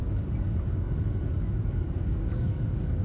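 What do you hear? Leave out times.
Cabin noise of a Boeing 737 airliner on its landing approach: a loud, steady roar of engines and rushing air.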